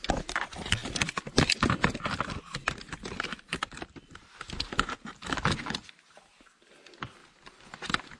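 Footsteps on loose, stony ground: a quick, irregular run of crunching steps and scrapes that eases off about six and a half seconds in, with a few more steps near the end.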